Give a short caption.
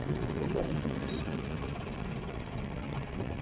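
Al-Ghazi tractor's diesel engine running steadily under load as it pulls a seed drill, with a few short clicks and rattles over the engine note.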